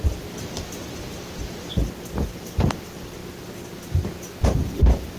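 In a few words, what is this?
knocks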